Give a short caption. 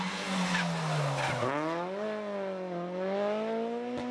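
Several Peugeot rally cars, one after another, at full racing speed through bends: their four-cylinder engines rev high, with the pitch climbing and dropping again and again through gear changes and lifts for corners. There is some tyre squeal.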